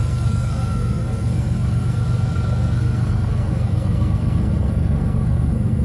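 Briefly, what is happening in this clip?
Diesel freight locomotive running steadily with a low engine hum, together with train wheels rolling over the rails on a curve.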